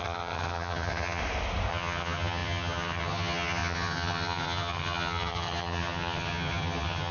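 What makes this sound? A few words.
airplane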